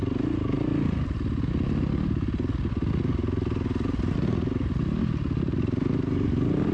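Dirt bike engine running as the bike climbs a rocky trail, its pitch rising and falling every second or two with the throttle.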